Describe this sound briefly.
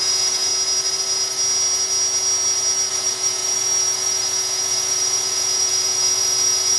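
DeWalt compact router running on a LowRider CNC as the gantry carries it through a cut: a steady high-pitched whine.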